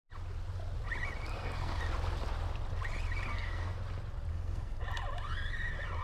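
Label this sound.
wind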